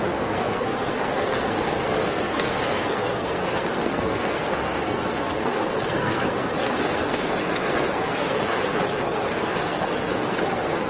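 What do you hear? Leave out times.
Steady, even rush of flowing water, with no surges or breaks.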